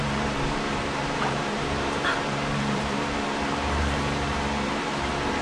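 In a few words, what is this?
machine hum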